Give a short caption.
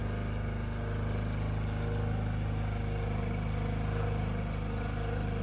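A boat's outboard motor running steadily, heard from on board as a loud, even, low drone.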